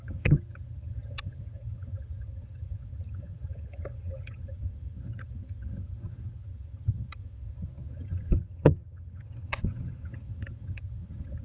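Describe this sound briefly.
Muffled underwater sound of a diver moving through the water: a steady low rumble of water with scattered sharp clicks and knocks.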